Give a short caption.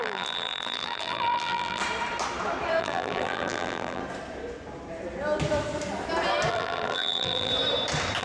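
A volleyball rally in a school gym: a volleyball being struck and hitting the floor again and again, echoing in the hall, among players and spectators calling out and talking.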